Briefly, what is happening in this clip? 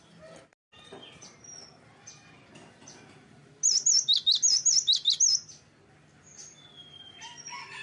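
Cinereous tit (gelatik batu) singing.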